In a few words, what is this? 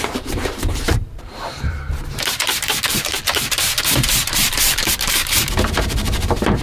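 air blow gun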